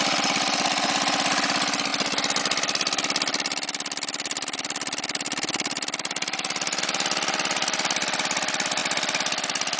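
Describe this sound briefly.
A 6.5 HP Tecumseh OHV single-cylinder four-stroke engine on a mini bike, idling steadily through a straight pipe. Its level dips slightly a couple of times.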